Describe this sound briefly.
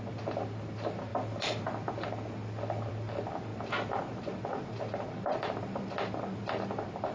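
Hand screwdriver driving the screws that fasten an amplifier board into a wooden subwoofer cabinet: a run of irregular small clicks, ticks and scrapes.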